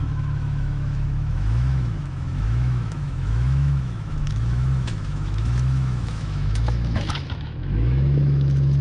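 Lifted Jeep Cherokee's engine revving up and dropping back in short pulses about once a second, as in slow off-road driving. A few sharp knocks come about six and a half seconds in.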